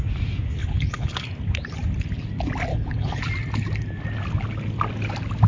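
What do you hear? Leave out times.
Shallow seawater sloshing and splashing, with scattered small clicks and knocks.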